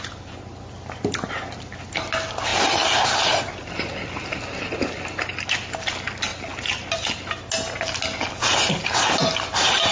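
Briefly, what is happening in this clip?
Wooden chopsticks clicking and scraping against a metal bowl while rice and braised beef are eaten. There is chewing, and several louder stretches of food being shoveled from the bowl into the mouth.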